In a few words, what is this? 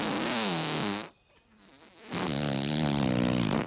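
fart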